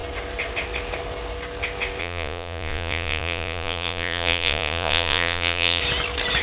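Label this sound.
bush ambience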